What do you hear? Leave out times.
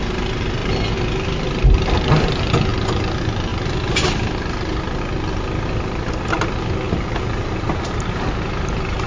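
A steady low machine hum.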